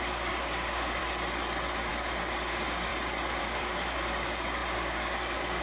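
Steady low hum under an even hiss of background noise, unchanging throughout.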